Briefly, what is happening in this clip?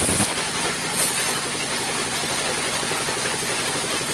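Sawmill band saw running steadily with a high hiss from the blade, with several louder rasping surges as it cuts through wooden slabs fed by hand.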